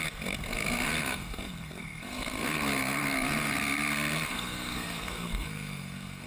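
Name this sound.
motorcycle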